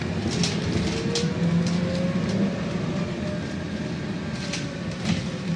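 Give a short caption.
Scania Citywide 12 LF CNG city bus heard from inside the passenger cabin while driving: a drivetrain whine falls in pitch and holds steady.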